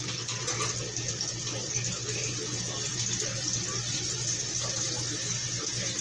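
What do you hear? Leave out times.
Battered catfish and green tomatoes frying in hot oil in pans on an electric stove.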